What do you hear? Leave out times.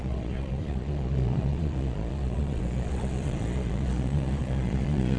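Busy street ambience: a steady rumble of passing traffic, with people's voices mixed in.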